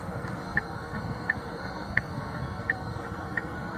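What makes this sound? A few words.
turn signal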